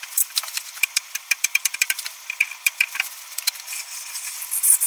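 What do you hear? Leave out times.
Light clicks and taps as a template is laid down and shifted on a thin steel sheet, the sheet giving a faint metallic ring with each tap.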